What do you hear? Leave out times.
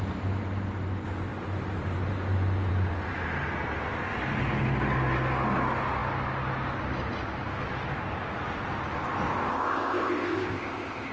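Low, steady hum of a vehicle.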